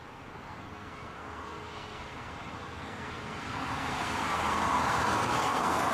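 Škoda Fabia Combi approaching and passing close by: a steady rush of tyre and engine noise that grows louder as it nears, loudest about six seconds in as it goes past.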